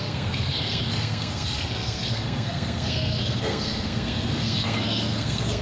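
Green parakeets chirping and chattering softly to each other: short, high squeaky calls repeating about twice a second.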